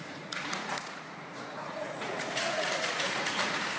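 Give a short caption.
Ice hockey rink sounds: short sharp clacks of sticks, puck and skates on the ice over a hall full of spectators' voices.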